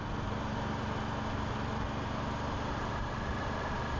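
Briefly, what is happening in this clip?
Honda CBR500R's parallel-twin engine running steadily at city speed, heard close up from the tank along with rushing wind noise. Its note rises and falls gently with the throttle.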